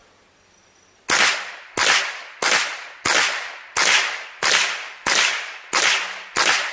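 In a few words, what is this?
rifle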